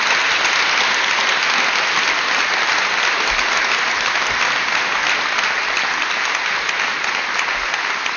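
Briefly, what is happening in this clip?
Audience applause: steady, dense clapping from a large crowd in a hall.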